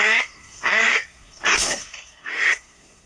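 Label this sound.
duck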